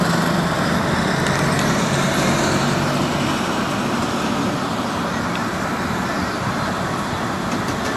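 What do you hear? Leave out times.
Road traffic below: a steady wash of noise.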